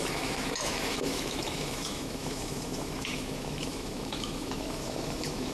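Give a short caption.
Beef sizzling on a small tabletop grill pan, a steady frying hiss with scattered crackles and pops, and a few sharper clicks of metal tongs on the grill.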